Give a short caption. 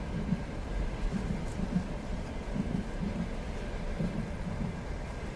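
Inside a passenger train carriage: the steady low rumble of the train with a regular clickety-clack of wheels over rail joints, under a soft hiss of rain.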